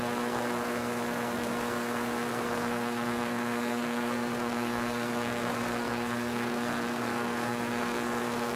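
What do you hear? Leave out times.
Motor and propeller of a radio-controlled SIG Senior model airplane in cruising flight, picked up by a camera on board.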